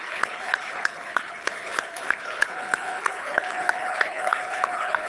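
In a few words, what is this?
applause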